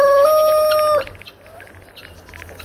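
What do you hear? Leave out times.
A short wavering goat bleat.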